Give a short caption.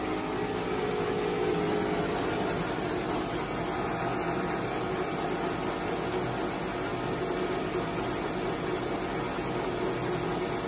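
Heidelberg paper-folding machine running, a steady mechanical hum with several held tones over an even whir.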